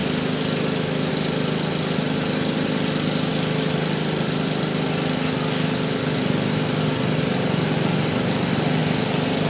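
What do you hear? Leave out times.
A small engine runs steadily with an unbroken drone that stays at the same level throughout.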